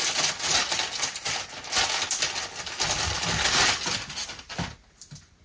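Clear plastic packaging bag crinkling and rustling as a garment is worked out of it, dying away near the end.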